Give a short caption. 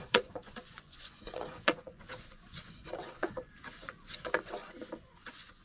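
Thin wooden rolling pin knocking and rolling on a round wooden board as flatbread dough is rolled out.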